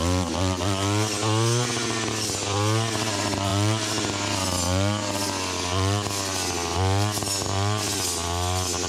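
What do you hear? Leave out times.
Small engine of a handheld power tool running under load, its pitch rising and falling again and again as it is revved and bogged down.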